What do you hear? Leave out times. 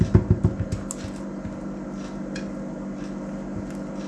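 A spoon scraping and tapping against a plate as garlic mayonnaise is spread over a thin liver pancake.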